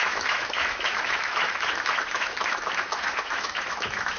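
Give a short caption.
Audience applauding, many hands clapping at once.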